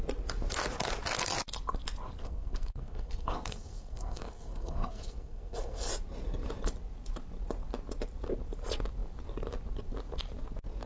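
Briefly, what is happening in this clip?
A person biting and chewing crunchy food.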